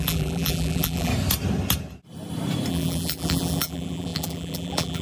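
Hand hammer striking a leaf-spring steel billhook blank on a small block anvil: sharp metallic blows, about two to three a second. The hammering breaks off for a moment about two seconds in, then resumes, with a faint ring after the later strikes.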